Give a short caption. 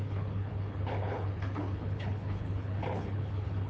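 Steady low room hum.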